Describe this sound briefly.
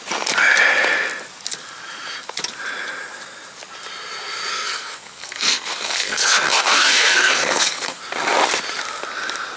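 Close-up rustling and crunching in snow, with scattered light clicks and knocks from hands working at the tow sled's handlebar.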